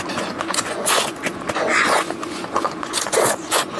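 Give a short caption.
Close-miked noodle eating: slurping thick, saucy noodles and wet chewing, a dense run of sharp, irregular mouth clicks and crackles. A faint steady hum runs underneath.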